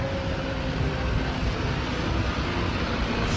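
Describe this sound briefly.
Engine of a loaded sand dump truck running as it drives, heard as a steady rush with low rumble.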